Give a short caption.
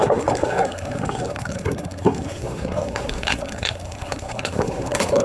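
Backgammon play.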